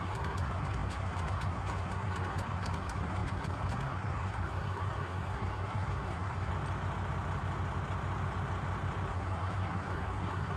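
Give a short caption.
An engine idling steadily.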